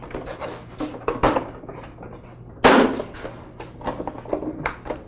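Plastic side panel of an espresso maker being slid and pressed into place on its housing: scattered light clicks and taps, a sharp click about a second in and a louder knock about two and a half seconds in.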